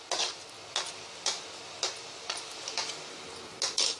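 A spatula knocking and scraping against a plate and a metal pan about twice a second as boiled mushroom pieces are pushed into a pan of tomato gravy. A soft, steady sizzle of the simmering gravy runs underneath.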